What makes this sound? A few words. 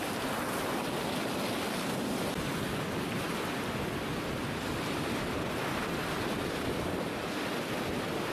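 sea waves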